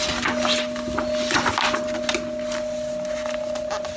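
Light rustling and a few soft taps of things being handled in a small room, the sharpest about one and a half seconds in, over a steady faint hum.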